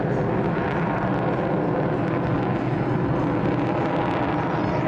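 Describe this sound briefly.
Jet noise from US Navy Blue Angels F/A-18 Hornets flying away.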